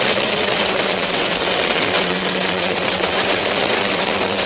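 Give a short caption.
Caterham SP/300.R race car's engine at speed, heard from the open cockpit, revs rising and falling with gear changes and corners.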